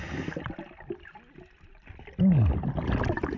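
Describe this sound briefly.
Scuba regulator breathing heard underwater.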